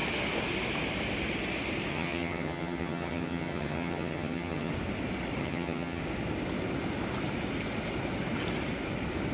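Steady rush of a fast-flowing river running over stones, with no break. A higher hiss in it drops away about two seconds in.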